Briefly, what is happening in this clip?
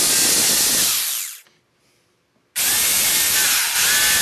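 Corded jigsaw cutting through a wooden sewing machine table top.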